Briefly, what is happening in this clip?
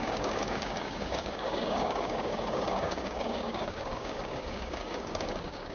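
Model garden-railway train running along its track, heard close up from on board as a continuous rattle and rumble of wheels and running gear on the rails.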